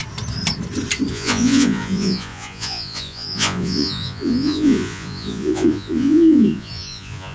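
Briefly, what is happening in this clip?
Shatin pigeons cooing, a few low, arching coos repeated in several bouts, with an occasional sharp click.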